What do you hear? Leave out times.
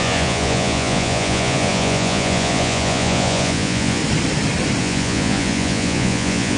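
Steady rush of a waterfall and its cascading stream, an even noise without breaks.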